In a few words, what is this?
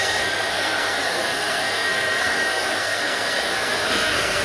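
hair dryer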